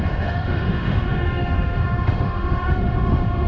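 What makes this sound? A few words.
train horn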